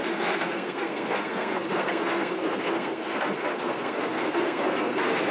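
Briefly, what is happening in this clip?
Aveling & Porter steamroller on the move: the steam engine's steady running with continual rattling and clanking of its motion and gearing.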